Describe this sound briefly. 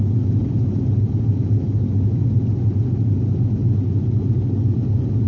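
Steady low drone of an ATR72-200's turboprop engines and propellers in flight, heard from inside the passenger cabin.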